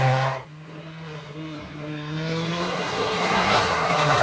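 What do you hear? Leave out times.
Rally car engines driven hard: one car comes closer, its revs climbing and dropping through gear changes.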